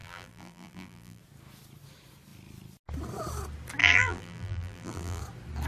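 Tabby kitten meowing twice, loud and high, about two seconds apart, the second near the end, over a low, evenly pulsing purr.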